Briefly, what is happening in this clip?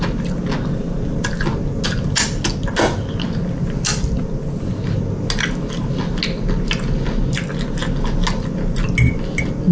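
Close-up chewing of a mouthful of taco salad with tortilla chips, with scattered sharp crunches and wet mouth clicks.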